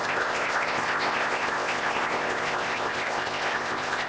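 A roomful of people applauding, a dense, steady clapping that holds at full strength.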